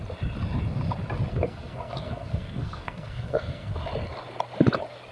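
Choppy sea water slapping against a small boat's hull, under a low rumbling noise, with scattered small knocks and one sharper knock about five seconds in.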